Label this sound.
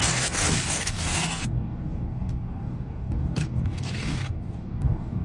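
plastic bag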